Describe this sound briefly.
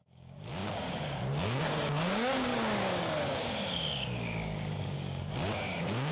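Porsche 911 Turbo S twin-turbo 3.8 flat-six idling and being revved several times, each rev rising and falling back to idle, with a falling high whistle after the revs.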